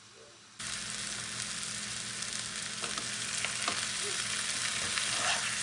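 Boneless pork shoulder roast sizzling as it browns in a hot electric skillet. The sizzle starts suddenly about half a second in and runs steadily, with a few light clicks of tongs and a spatula against the pan as the meat is turned.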